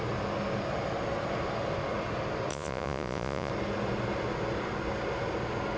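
Steady mechanical hum and rushing noise with a low steady tone, like a running ventilation or air-conditioning unit. A brief click sounds about two and a half seconds in.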